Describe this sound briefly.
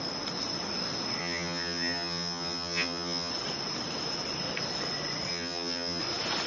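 Steady high-pitched drone of insects, two unbroken tones.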